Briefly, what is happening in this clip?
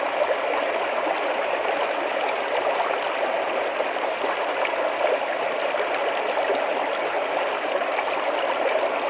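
A shallow stream running over rocks, a steady babble of water with no breaks.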